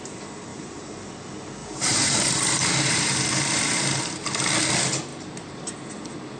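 Industrial single-needle lockstitch sewing machine running a seam through cloth for about two seconds, easing off briefly, then a second short burst of stitching.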